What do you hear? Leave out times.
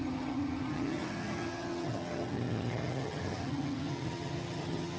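A Ford super stock 4x4 pulling truck's engine runs at high revs under full load as it drags a weight-transfer sled.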